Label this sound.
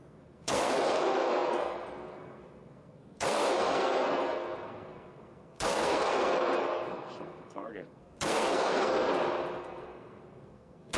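pistol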